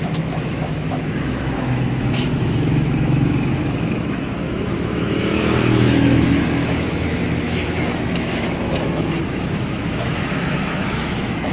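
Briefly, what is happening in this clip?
Motor vehicle engines in passing road traffic.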